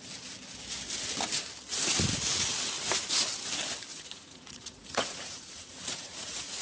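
Thin plastic carrier bag rustling and crinkling as gloved hands pull it open and rummage through the items inside, with a couple of sharp knocks of objects shifting.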